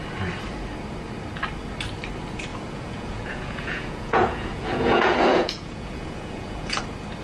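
A plate knocks sharply against a hard surface about four seconds in, followed by a short clattering rattle as dishes are handled.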